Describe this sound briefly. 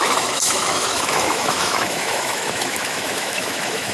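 Shallow, stony mountain river running steadily, an even rushing hiss of water over stones.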